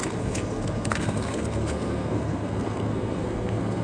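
Steady rush of a river flowing over rocks, with a scatter of light sharp clicks in the first two seconds.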